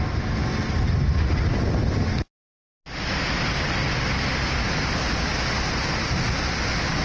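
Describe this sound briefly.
The Madeline Island ferry pushing through broken Lake Superior pan ice: a steady, loud rushing wash of ice and water along the hull, with the ferry's engine rumbling underneath.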